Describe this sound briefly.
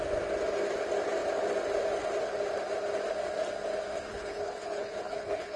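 Stick (immersion) blender running steadily in a tall glass beaker, emulsifying hot butter into egg yolk for sauce Hollandaise.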